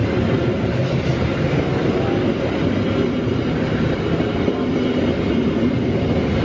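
Passenger train coaches rolling past, a steady rumble and clatter of steel wheels on the rails.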